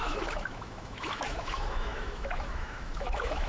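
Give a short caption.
A person wading through lake water, with light splashing and sloshing from the legs and a few sharp water splashes.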